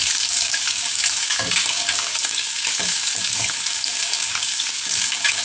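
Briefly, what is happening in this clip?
Wooden spatula stirring a thin potato curry in a metal kadai, with a few short knocks and scrapes against the pan, over a steady frying sizzle.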